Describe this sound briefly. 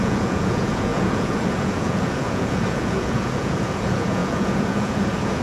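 Marzilibahn funicular car (Von Roll, 1974) running down its rails on the cable.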